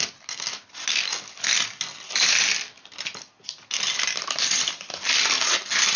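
Small plastic Lego pieces clattering as they are tipped out of a paper parts bag onto a wooden table, with the paper bag rustling, in irregular bursts.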